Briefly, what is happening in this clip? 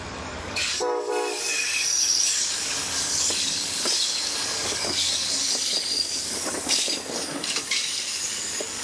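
Amtrak passenger train passing close by: a GE Genesis diesel locomotive hauling bilevel Superliner cars.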